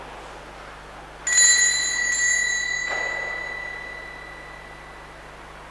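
Altar bell rung by the server at Mass: one bright ring about a second in, fading away over about four seconds.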